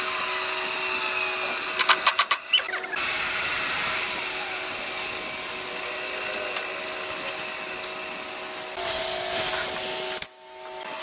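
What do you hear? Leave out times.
Power woodworking machinery cutting wood.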